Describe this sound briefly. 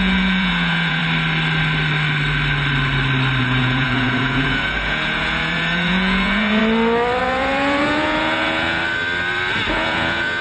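Sport motorcycle engine heard from the bike itself on a track lap: its pitch slides down as it slows into corners and climbs again under acceleration, several times.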